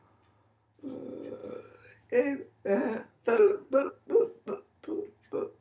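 A woman's voice making one drawn-out sound about a second in, then a quick run of short, rough syllables that form no clear words.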